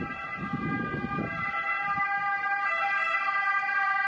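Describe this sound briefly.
Emergency vehicle siren, several steady tones at once.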